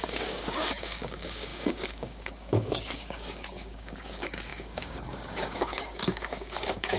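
Soft crinkling of plastic packaging, with scattered light taps and clicks, as diamond painting kit contents are handled and packed back into their box.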